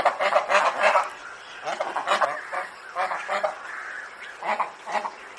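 Rose-ringed parakeets squawking: harsh, rasping calls in four short clusters about a second apart, with brief lulls between them.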